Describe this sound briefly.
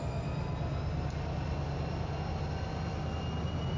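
Diesel-electric freight locomotives led by a CSX EMD SD40-2 accelerating under load.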